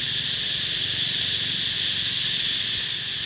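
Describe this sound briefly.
Steady chorus of insects, a continuous high-pitched drone that does not break or change, over a low steady hum.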